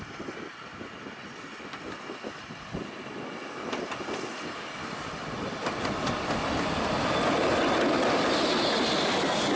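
Steam-hauled train drawing closer and growing steadily louder, its wheels clicking over the rail joints.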